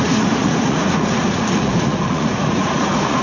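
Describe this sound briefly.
Flåm Railway train running along the line, a steady rumble of wheels and carriage.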